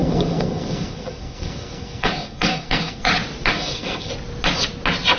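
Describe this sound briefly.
Chalk writing on a blackboard.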